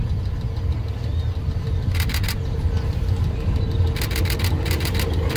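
Vintage metre-gauge electric railcar approaching: a steady low rumble with a faint steady hum, and two bursts of rapid sharp clicking, about two seconds in and again from about four seconds in, growing louder as it nears.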